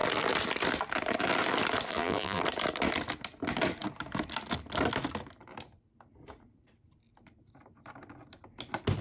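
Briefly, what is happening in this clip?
A thin clear plastic bag around an action figure crinkling and crackling as it is handled and the figure is pulled out.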